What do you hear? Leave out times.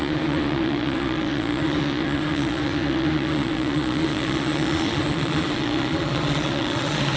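Diesel-electric locomotives of a loaded grain train running under power as they approach, led by C class locomotive C509: a steady engine drone with a strong constant hum.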